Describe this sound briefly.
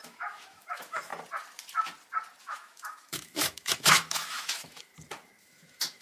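A chef's knife chopping a tomato on a wooden cutting board.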